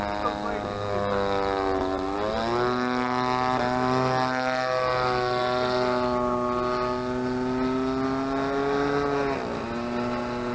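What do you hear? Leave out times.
DLE 20cc single-cylinder two-stroke gas engine running on a chainsaw carburettor, powering a Sbach 342 RC airplane in flight.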